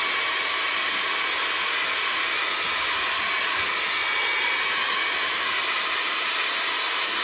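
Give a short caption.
Small handheld hair dryer running steadily, blowing hot air onto a phone screen to soften its adhesive: an even rush of air with a faint high whine.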